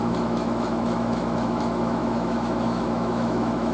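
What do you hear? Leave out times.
Steady machine hum with a low tone, under faint scratching of a black Marks-A-Lot felt-tip marker rubbed over a radio knob.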